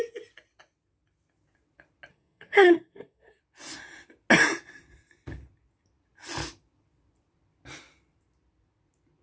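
A person's short outbursts of breath and voice, spaced by pauses. The loudest comes about four and a half seconds in, and the last about eight seconds in.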